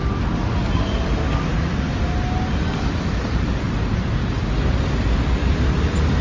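Steady low rumble of road traffic, with a few faint brief tones over it.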